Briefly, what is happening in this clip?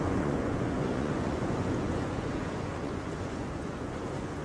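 Ocean surf washing on a shore.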